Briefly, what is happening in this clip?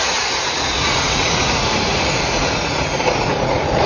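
Hand-held electric grinder running against the steel face of a car's crankshaft pulley, a wavering whine over a hissing grind of metal.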